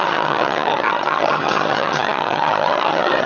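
A live audience laughing together, a steady, full wash of crowd laughter in response to a joke.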